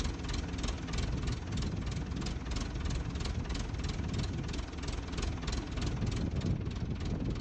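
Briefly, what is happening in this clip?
Old JCB backhoe's diesel engine idling steadily, running again after six and a half years parked.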